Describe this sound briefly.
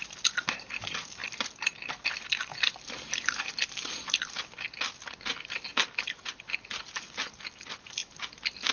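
Close-miked eating of spicy mixed noodles with aged kimchi: steady wet chewing and crunching mouth sounds, with four louder, longer slurps of noodles spread through.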